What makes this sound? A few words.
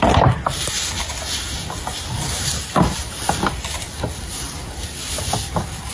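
moose antlers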